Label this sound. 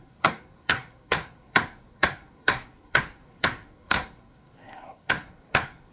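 hammer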